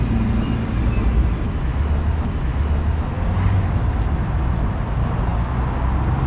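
Street ambience with a steady low rumble of road traffic.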